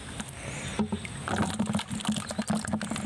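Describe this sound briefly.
Knocking and water noises as a perforated PVC-pipe eel trap is handled and emptied into a plastic bucket.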